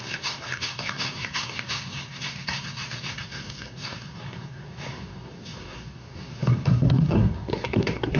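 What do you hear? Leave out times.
Hands rubbing and pressing a thick soap lather over a man's face, the foam making a fine crackling, squishing sound.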